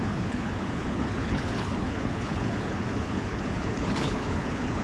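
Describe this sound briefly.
Steady rushing noise of wind and moving river water around a drifting raft.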